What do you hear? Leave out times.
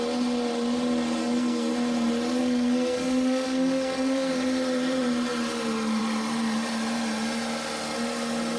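Pro Stock Diesel four-wheel-drive Dodge Ram pickup pulling a sled at full throttle, its diesel engine holding a steady high note that sags slightly late in the run.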